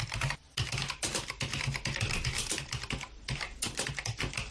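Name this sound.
computer keyboard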